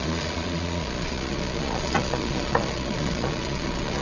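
Chopped garlic, onion and ginger frying in oil in a nonstick wok, a steady sizzle, while a wooden spoon stirs them, with a couple of light clicks about halfway through.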